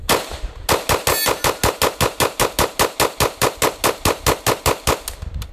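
FN PS90 carbine firing 5.7×28mm rounds: one shot, then a long, fast string of evenly spaced shots, about seven a second, that stops about five seconds in.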